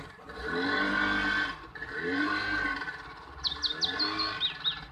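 Two long, pitched animal calls, each a second or more, rising and falling in pitch. They are followed by a bird's quick, high chirps, several in a row about three and a half seconds in.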